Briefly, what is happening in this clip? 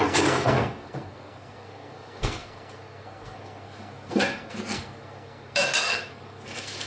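Metal kitchenware and a wire rack being handled, with cupboard doors opening and closing: a series of separate clattering bursts.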